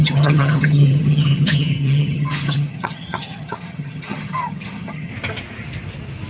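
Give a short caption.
Wet goat meat handled in a bamboo basket, with water dripping and splashing and scattered clicks over a steady low hum.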